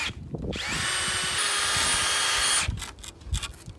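Cordless drill boring into a pressure-treated wood frame: a brief burst, then a run of about two seconds whose whine rises and holds steady before stopping. A couple of low knocks follow near the end.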